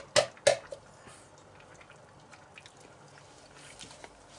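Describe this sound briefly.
A wooden spoon stirring wet, chunky food in a stainless steel pot.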